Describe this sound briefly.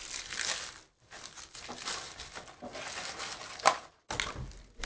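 Foil trading-card pack crinkling and tearing as it is handled and ripped open by hand.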